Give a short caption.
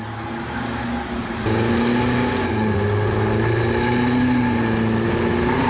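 Engine and aftermarket turboback exhaust of a 2019 Ford Raptor pickup running under load, its drone rising and falling in pitch.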